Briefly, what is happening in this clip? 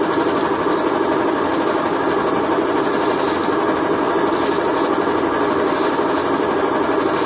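Consul Cargo 8 kg top-loading washing machine in its spin cycle, the basket loaded with blankets spinning fast. It makes a loud, steady motor-and-drum hum.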